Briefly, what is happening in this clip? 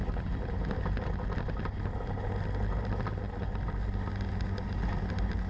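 Front-wheel-drive dirt-track race car's engine running hard, heard from inside the stripped cockpit, with rattles and knocks from the car over the dirt.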